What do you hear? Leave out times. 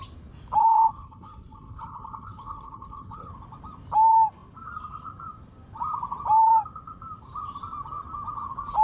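Zebra dove (perkutut) of the Sumbawa strain cooing.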